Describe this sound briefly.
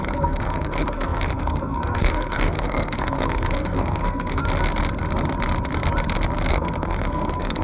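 A bicycle riding along: steady wind and rolling noise on the microphone.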